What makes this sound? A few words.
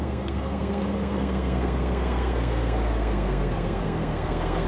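truck engine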